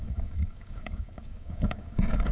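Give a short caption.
Irregular rumbling of wind and handling against a body-worn camera's microphone.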